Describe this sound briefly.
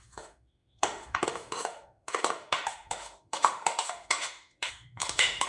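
Steel spoon scraping and clinking against a stainless steel mixer-grinder jar and bowl while thick beetroot-curd paste is spooned out, in a quick, busy run of strokes.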